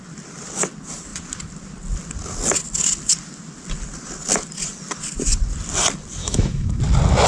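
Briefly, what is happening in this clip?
Knife cutting potatoes.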